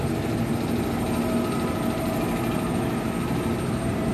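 Steady drone of an electric commuter train standing at the platform, its onboard equipment humming with a few steady low tones.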